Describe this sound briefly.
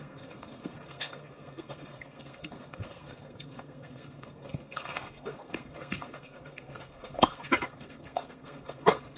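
Cutlery and dishes clinking now and then: scattered sharp clicks over a low steady hum.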